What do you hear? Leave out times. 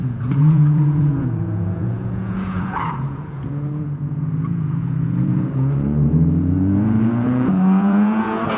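Small hatchback rally cars driven hard through tight corners, their engines revving up and dropping back again and again as they change gear and brake, with tyres squealing through the turns.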